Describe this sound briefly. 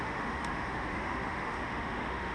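Steady rush of white water pouring over a low-head dam spillway and churning below it.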